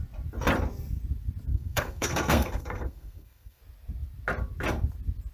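Irregular metal knocks and rattles from a steel sheep head catch as a restrained sheep shifts in it, about eight in all, with a short lull in the middle.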